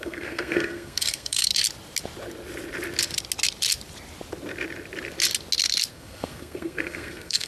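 9mm cartridges being pressed one at a time into a Smith & Wesson M&P9 Shield EZ magazine by thumb: a short scrape and click for each round, about every second and a half.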